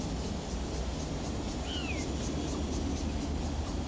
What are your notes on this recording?
In the woods, Sound of the Birds, Old-growth forest, Cicada sound, Zoom H2n MS+XY